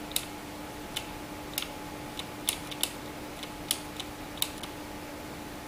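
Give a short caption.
Computer keyboard keys clicking in scattered, uneven strokes over a faint steady hum.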